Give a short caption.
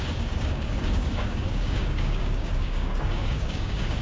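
Cabin of a moving city bus: a steady low rumble from the bus running over the road, with light rattling from the body and fittings.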